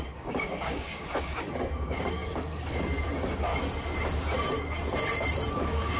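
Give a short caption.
Sri Lanka Railways Class S14 diesel multiple unit passing slowly at close range.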